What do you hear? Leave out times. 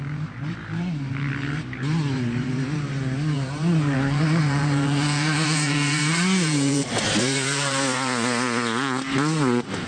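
Enduro dirt bike engines revving as the bikes ride past, pitch climbing and falling again and again with the throttle and gear changes.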